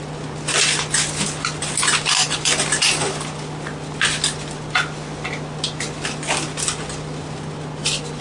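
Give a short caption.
Aluminium billy can being handled and its lid opened.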